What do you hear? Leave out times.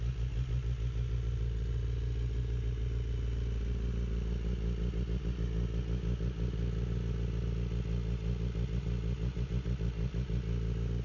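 BMW S1000RR superbike's inline-four engine idling steadily through a full titanium race exhaust.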